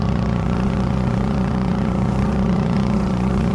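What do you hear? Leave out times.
Motorboat engine running steadily aboard a moving boat: a loud, even drone that holds the same pitch throughout.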